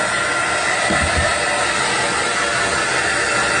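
Handheld hair dryer blowing on wet hair: a steady rush of air with a faint steady motor tone, broken by a couple of low thuds about a second in. It cuts off suddenly near the end.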